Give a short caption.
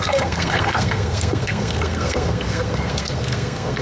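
Water dripping and trickling off wet raw chicken pieces in a steel bowl, with many small wet clicks and ticks as the pieces shift, over a steady low rumble.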